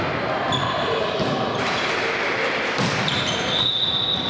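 Volleyball rally in a sports hall: sharp ball hits ring out over a constant echoing din of voices. A high-pitched voice or call holds steadily near the end.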